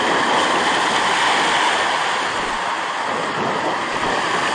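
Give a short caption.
Small sea waves breaking and washing over a pebble beach, with wind blowing on the microphone.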